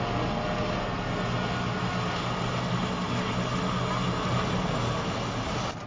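Steady low engine drone under a wide rushing noise, cutting off about five and a half seconds in.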